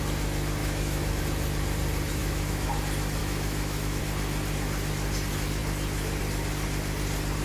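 Aquarium air pump humming steadily, the air supply for the tanks' sponge filters.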